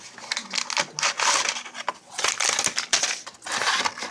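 Cardboard instant pudding box and its packaging being opened by hand: crinkling, crumpling and tearing in irregular bursts, with a sharp click about three seconds in.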